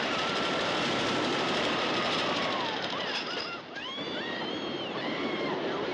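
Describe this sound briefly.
Roller coaster riders screaming in long, high, wavering cries over the continuous rattling rumble of the coaster cars running on the track.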